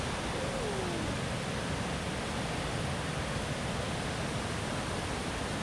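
Floodwater spilling through a dam's open spillway gates and crashing down the spillway face: a steady, even rushing of water.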